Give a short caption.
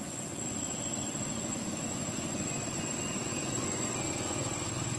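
Outdoor ambience: a steady, thin, high insect drone throughout.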